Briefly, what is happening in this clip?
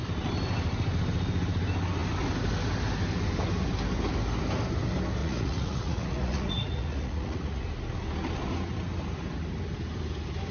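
Auto rickshaw engine running steadily, heard from inside the moving cabin, with road and traffic noise around it.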